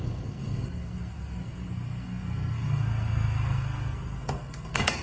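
Low steady mechanical rumble, swelling about two and a half seconds in, with two sharp knocks near the end.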